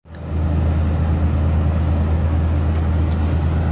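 A steady low hum with an even background noise over it, starting a moment in and holding level throughout.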